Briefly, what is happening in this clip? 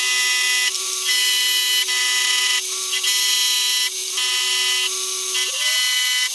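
Milling machine end mill taking a slow, light cut along an angled slot in a metal block.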